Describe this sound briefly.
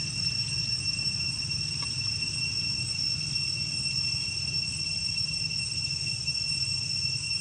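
Steady high-pitched insect drone, one unbroken tone with a fainter one an octave above, over a low rumble.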